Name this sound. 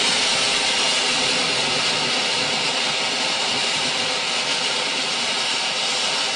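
firework fountain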